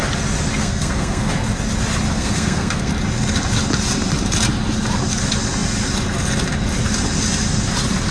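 Tobu 6050 series electric train running, heard from inside at the front of the car: a steady low rumble with scattered faint clicks.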